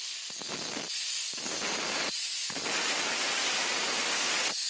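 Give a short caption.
Handheld angle grinder with a thin cut-off wheel cutting through stainless steel pipe: a loud, harsh, high hiss, broken by several short gaps as the wheel eases off the metal.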